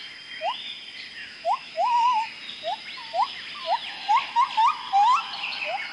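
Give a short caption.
Birds calling in woodland.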